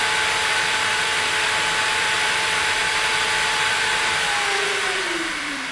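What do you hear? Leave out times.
Clearaudio Double Matrix Professional record-cleaning machine running its vacuum suction to dry the record: a steady rush of air with a steady whine.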